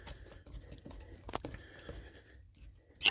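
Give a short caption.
Screwdriver prying between the transmission and the Northstar V8 engine, metal on metal: scattered light clicks and scrapes.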